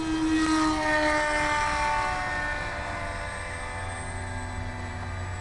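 Electric motor and propeller of a radio-controlled plane flying past on takeoff under power: a loud, high whine whose pitch glides down from about half a second in as the plane moves away.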